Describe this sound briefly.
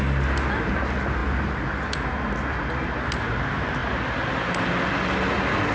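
Road traffic: vehicles passing, the noise swelling and fading.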